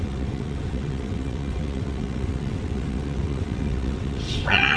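A cat meows once, briefly, about four and a half seconds in, over a steady low rumble.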